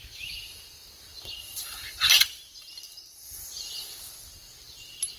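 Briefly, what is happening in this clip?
Hand work with a metal tool on the top of a dump trailer's telescoping hydraulic cylinder ram.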